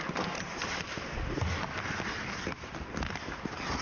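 Ice hockey play: skate blades scraping and carving the ice, with sharp clacks of sticks and puck scattered through.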